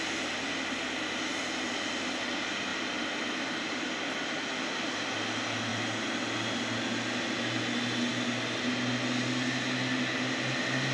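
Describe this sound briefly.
General Electric GE90 turbofan on a Boeing 777 spooling up during engine start. A low drone.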